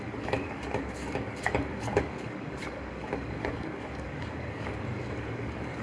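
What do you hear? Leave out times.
Steel spoon beating a thick gram flour (besan) batter in a stainless steel bowl, the spoon clicking against the bowl's sides.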